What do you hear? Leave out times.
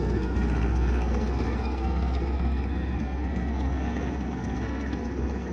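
Alstom diesel locomotive hauling a passenger train, its engine sound building steadily as it approaches and loudest as it passes close by, after which the coaches run past.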